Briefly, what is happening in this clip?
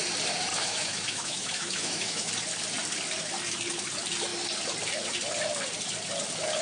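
A man breathing audibly in and out while slowly opening and closing his hand under heavy tension.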